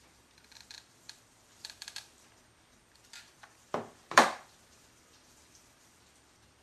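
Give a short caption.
Light clicks and rustles of a hot glue gun and fabric-covered lampshade being handled.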